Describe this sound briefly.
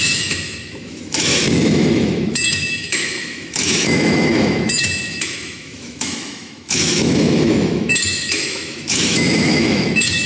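Aggregate impact testing machine: its heavy steel hammer is raised by hand along the guide rods and dropped onto the aggregate in the steel cup, landing with a heavy metallic thud and a short ring.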